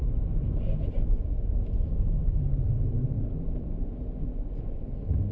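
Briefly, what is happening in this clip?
Car driving on a snow-covered road, heard from inside the cabin.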